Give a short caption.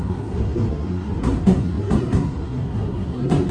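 A JR West 223 series electric train departs and runs past, its wheels clattering over rail joints in repeated groups of sharp knocks over a steady rumble. The knocks come closer together as it gathers speed.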